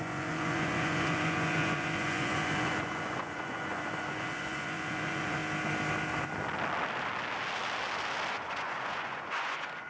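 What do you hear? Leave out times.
Outboard motor running steadily at speed, a constant engine drone.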